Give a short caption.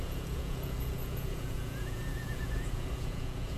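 Single-cylinder motorcycle engine running at steady cruising speed, with road noise.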